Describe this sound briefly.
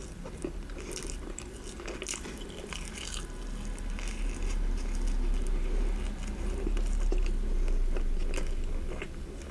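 Close-miked biting and chewing of a flaky croissant filled with whipped cream, with many small crisp crackles from the pastry over soft wet mouth sounds.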